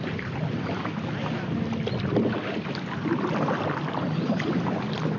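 Water splashing and sloshing around a kayak being paddled, a busy run of small splashes.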